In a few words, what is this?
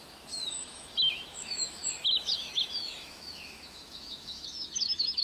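songbird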